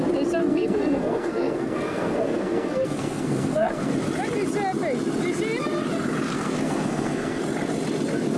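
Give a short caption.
Steady rumble and rattle of a moving passenger train, heard from inside the carriage.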